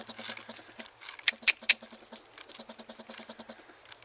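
Soft steps and rustling on dry grass and needles, with a quick run of three sharp clicks about one and a half seconds in.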